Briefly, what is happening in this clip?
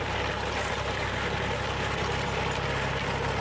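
Old tractor engine running steadily while towing a restored 19th-century reaper, with the reaper's gears and cutter bar clattering over the engine.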